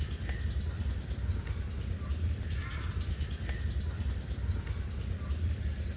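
Rural outdoor ambience: insects with a thin high steady tone that comes and goes, and short bird chirps now and then, over a low steady rumble.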